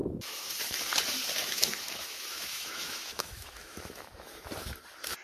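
Footsteps and rustling of a person walking through dry scrub, with scattered sharp clicks of twigs and brush against the body.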